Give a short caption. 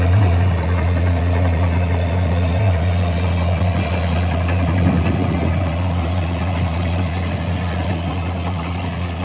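A John Deere 750J-II crawler dozer's diesel engine runs steadily under load as the machine works dirt with its blade.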